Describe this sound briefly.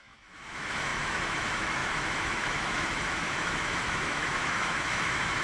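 Water slide's rushing water, steady and splashing, as a rider comes down into the run-out lane.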